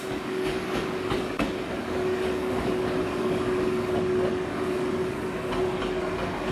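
Train running through a railway station: steady rail running noise with a constant hum and a few clicks from the wheels. A high wheel squeal dies away just after the start.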